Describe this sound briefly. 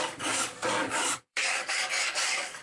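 A hand abrasive tool rubbed rapidly back and forth along the edge of a 3x2 timber frame, smoothing the wood.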